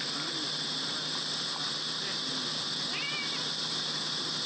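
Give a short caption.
Baby macaque giving a few faint, short squeaks that rise and fall, over a steady high-pitched hiss.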